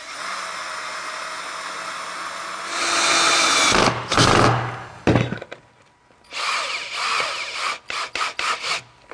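Power tools working plywood speaker boards: a motor runs steadily and gets louder about two and a half seconds in, then there are a few strong bursts. After a short pause, a quick series of short bursts follows in the second half.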